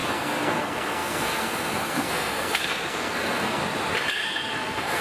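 Steady din of a busy exhibition hall full of running machinery, with a faint constant whine under it, a sharp click a little before three seconds in and a brief metallic clink about four seconds in.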